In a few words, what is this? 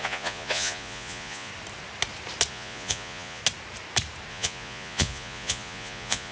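knocking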